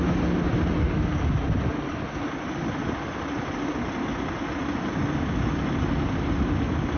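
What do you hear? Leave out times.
Heavy truck's 605-horsepower Cummins diesel idling with a steady low hum.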